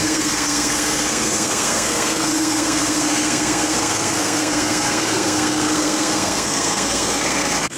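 A loud, steady rushing noise from a machine, cutting out for an instant near the end.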